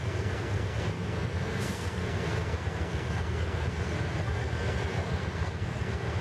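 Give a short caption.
Loaded covered hopper cars of a freight train rolling past close by: a steady rumble and clatter of steel wheels on the rails.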